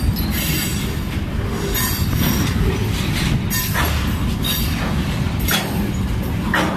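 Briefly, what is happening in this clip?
Freight train's hopper wagons passing close by: steel wheels rolling on the rails in a steady low rumble, with irregular knocks and clanks throughout.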